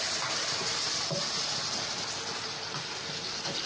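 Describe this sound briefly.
Mushrooms and tomato sauce sizzling in a frying pan while a wooden spatula stirs them, knocking against the pan a few times. The sizzle fades gradually.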